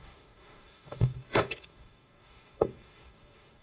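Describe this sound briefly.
Metal fabric scissors snipping cloth, with a few sharp metallic clicks.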